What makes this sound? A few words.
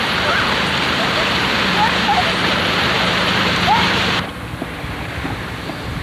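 ambient noise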